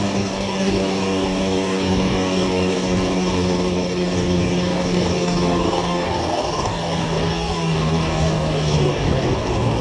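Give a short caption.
Single-cylinder two-stroke engine of a 2000 Yamaha Blaster 200 quad with a full Doma Racing exhaust, heard on board while riding.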